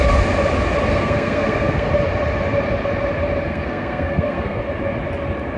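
Freight train fading away into the distance: its low rumble dies down, and a steady high whine from the train tapers off with it. A single short knock sounds about four seconds in.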